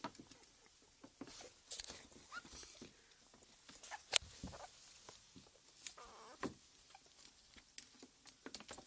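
Two ferrets play-fighting on a wooden floor: paws scrabbling and skittering, with scattered irregular knocks and taps, the sharpest about halfway through.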